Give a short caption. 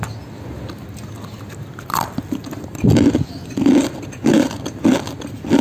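Someone chewing a crispy fried cassava snack with flour coating, mouth close to the microphone.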